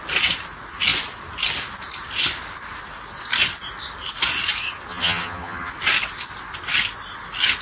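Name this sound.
bird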